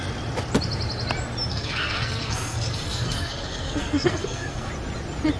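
Small birds chirping and giving rapid high trills, over a steady low background rumble, with a few sharp clicks about a second in.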